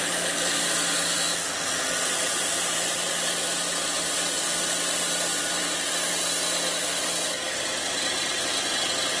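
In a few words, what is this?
belt sander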